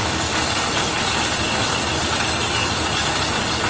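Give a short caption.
Water sizzling steadily in a hot frying pan around bread pizzas, with a few faint crackles. The water is added to raise steam that melts the cheese.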